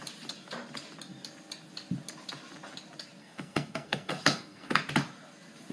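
Irregular clatter of light knocks and clicks, denser and louder about three and a half to four and a half seconds in.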